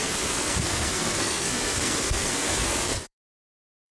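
Steady hiss of background noise with a couple of faint low bumps. A little over three seconds in it cuts off abruptly to dead silence, an edit in the sound track.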